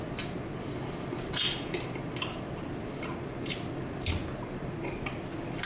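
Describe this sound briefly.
Close-up sounds of a person eating crispy seasoned fried chicken: irregular sharp crunches and bites, with softer chewing in between.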